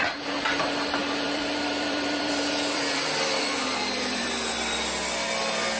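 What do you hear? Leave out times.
Table saw running steadily while cutting three-quarter-inch mahogany boards.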